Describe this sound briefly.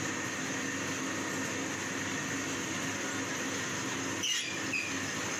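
Steady drone of workshop machinery running, an even hum with a few light metallic clicks and taps.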